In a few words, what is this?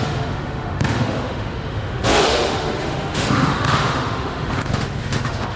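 basketball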